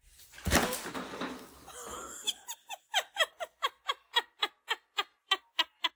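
Glassware crashing and shattering about half a second in, the loudest sound here. Then a woman laughing hard in a rapid, even run of "ha" bursts, about four a second.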